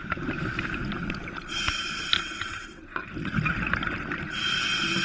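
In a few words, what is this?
scuba regulator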